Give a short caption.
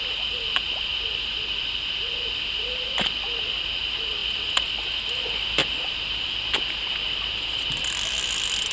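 Carp sucking floating bread off the lake surface, heard as scattered soft clicks and pops, over a steady high-pitched hiss.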